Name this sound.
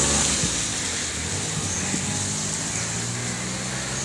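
outdoor ambience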